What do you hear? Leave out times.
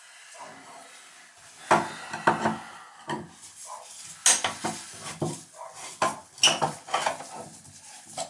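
Chrome bathtub overflow cover plate being handled and turned by a gloved hand, giving scattered metallic clicks and knocks against the tub.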